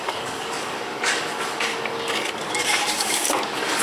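Metal engine-oil dipstick sliding down its tube, scraping and clicking against it, with the sharpest clicks near the end as the plastic handle is pushed home.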